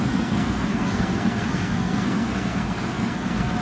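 Steady low rumbling background noise with a faint hum over it and no distinct events.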